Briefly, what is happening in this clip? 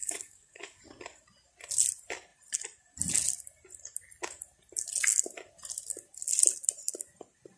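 Eating rice and curry by hand: fingers squeezing and mixing cooked rice on a plate, along with chewing. A faint, irregular run of small wet clicks and crunches.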